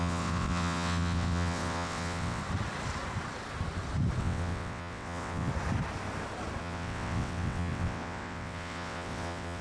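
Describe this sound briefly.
Steady wind and small waves washing on a sand shore.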